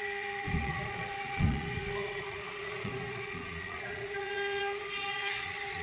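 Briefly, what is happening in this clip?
LD-325 CNC wood router's spindle running with a steady whine while its bit cuts a groove in a wooden board.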